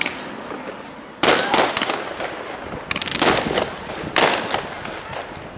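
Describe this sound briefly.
Aerial firework shells bursting in a display.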